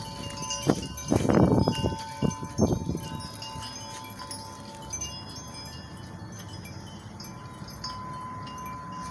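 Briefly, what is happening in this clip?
Wind chimes ringing, several sustained metallic tones overlapping and slowly fading.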